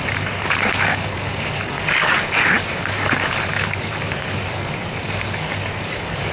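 Hands rubbing and crumbling loose cocopeat (coconut coir) in a plastic basin, with soft rustling scrapes about half a second in and again around two seconds in. A steady high-pitched pulsing tone runs underneath.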